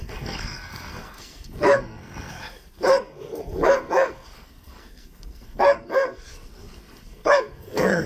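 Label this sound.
dog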